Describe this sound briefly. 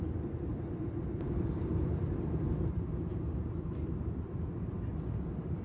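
Steady cabin noise of an Airbus A321 in flight: an even, low rumble of engines and airflow heard from a passenger seat.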